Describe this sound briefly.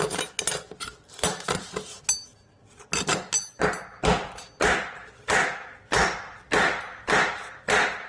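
Kitchen knife chopping down again and again on a RAM stick against a tabletop, each blow a sharp knock.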